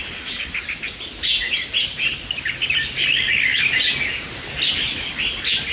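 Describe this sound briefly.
A chorus of forest birds chirping and calling from the tree canopy, with many short, overlapping calls.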